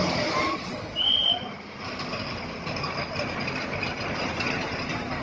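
Bus engine idling, with scattered voices of people around it and a short loud burst of noise right at the start.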